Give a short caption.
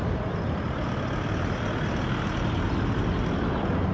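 Street traffic ambience: a motor vehicle's engine running steadily nearby, a continuous low hum over general street noise.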